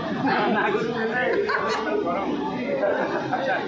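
Speech: voices talking in a seated group, with chatter.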